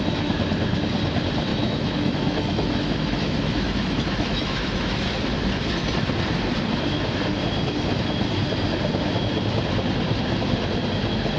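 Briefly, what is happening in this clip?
Freight train rolling along, heard from aboard a car: a steady loud rumble of steel wheels on the rails, with a faint high wheel squeal coming and going.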